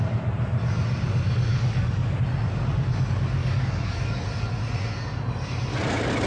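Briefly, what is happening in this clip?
Diesel freight locomotives working hard up a steep grade, a steady low engine drone.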